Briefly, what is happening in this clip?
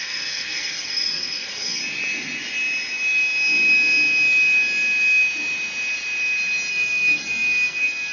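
An electric motor whining at high speed.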